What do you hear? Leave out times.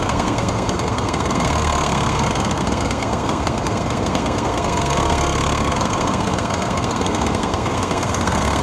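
125cc two-stroke TaG kart engine running at racing speed, heard onboard the kart with a hard, rattling note.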